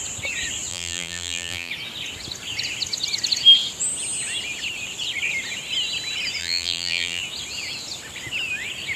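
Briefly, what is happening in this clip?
A dense chorus of many songbirds chirping and warbling together over a steady high-pitched buzz.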